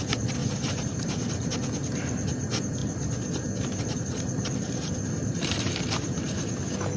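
Kitten's claws scratching and clicking on the cardboard floor of a box as it crawls, in scattered small ticks over a steady hiss with a faint high steady tone.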